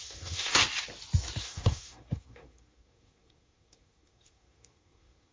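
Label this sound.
paper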